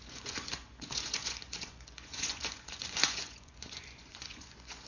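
Clear plastic wrapping crinkling and rustling in irregular bursts as a package is unwrapped by hand. The loudest crinkle comes about three seconds in.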